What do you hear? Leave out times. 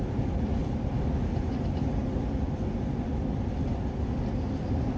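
Steady engine and tyre rumble heard inside a vehicle's cabin at motorway speed.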